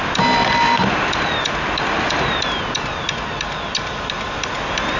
Poznan, Mateckiego street - unreadable cd part 2
cd drive tries to read a different cd. last attempt to get the data. time to give up for good. the glitchy sounds vary from cd to cd but I have no idea what drives the different behavior of the drive. The cd don't seem to be scratched or anything. One can basically get a whole range of sounds just by switching the cd. this particular one reminds me a bit of Oval's track called Textuell. (roland r-07)
Poznań, Poland, April 2019